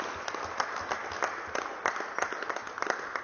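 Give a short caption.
A group of people applauding, with individual hand claps standing out.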